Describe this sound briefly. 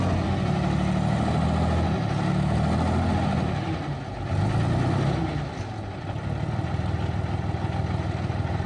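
Straight-piped Rolls-Royce engine of a tracked armoured vehicle running under load as it drives off, revved up and down again and again.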